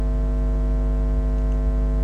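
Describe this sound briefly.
Steady electrical hum with many even overtones and no speech.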